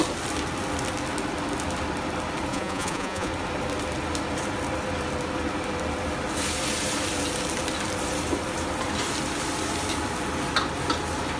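Chicken and vegetables sizzling in a wok of bubbling sauce as a metal ladle stirs and scrapes them, over a steady hum. The sizzle grows louder and hissier for a couple of seconds past the middle, and the ladle clicks sharply against the wok a few times near the end.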